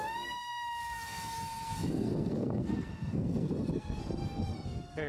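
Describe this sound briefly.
A Turnigy 3659 1900kv brushless motor on a Funjet Ultra RC plane, spinning an APC 6.5x6 pusher propeller at full throttle.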